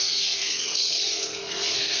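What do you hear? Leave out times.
Many conures squawking at once: a continuous din of harsh, overlapping parrot calls.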